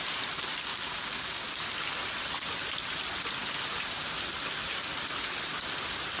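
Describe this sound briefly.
Heavy typhoon rain pouring down steadily and splashing on the pavement.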